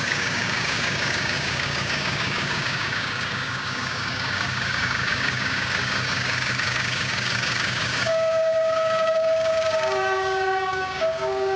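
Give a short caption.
Diesel locomotive approaching with its engine running, growing louder.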